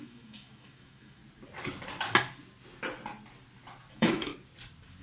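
Several separate light clinks and knocks of dishes and tableware, the loudest about two seconds in.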